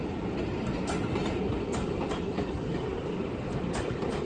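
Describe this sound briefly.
Passenger coaches rolling slowly past at close range, their wheels clicking irregularly over the rail joints over a steady rumble.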